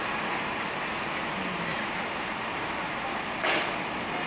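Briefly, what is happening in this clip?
Railway platform noise beside a standing passenger train.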